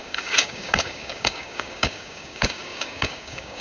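Sledgehammer striking the top of a wooden stake to drive it into tilled soil: about eight sharp knocks at uneven intervals, roughly two a second.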